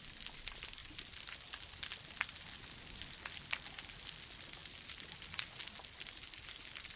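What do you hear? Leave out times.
Underwater recording from a degraded coral reef: a faint, steady crackle of snapping shrimp, dotted with occasional sharper single snaps. It is a quiet reef soundscape.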